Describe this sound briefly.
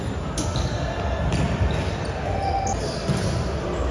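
A football thudding irregularly as it is kicked and bounced during play, with indistinct voices in the background.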